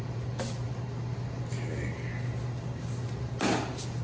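A deck of tarot cards handled in the hands, with a faint click about half a second in and one sharp card snap a little before the end, over a steady low hum.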